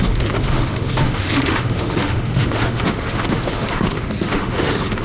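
A sheep's hooves and a person's footsteps on a gravelly road, with a small wagon's wheels rolling and rattling behind. Irregular clicking and crunching over steady road noise.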